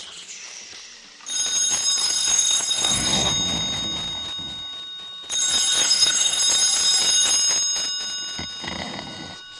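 Telephone bell ringing twice. Each ring lasts about four seconds, starting loud and slowly fading.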